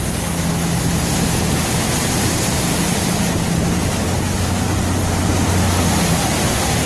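Ford F-250 turbo-diesel pickup's engine running steadily under load as the truck ploughs through deep floodwater, with a continuous rush of water spraying off its side.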